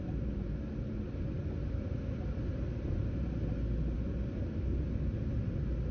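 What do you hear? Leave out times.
Car interior noise while driving: a steady low engine and road rumble heard from inside the cabin.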